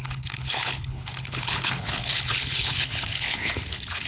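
Adhesive bandage wrapper being torn open and its paper backing crinkled, a quiet run of irregular rips and rustles.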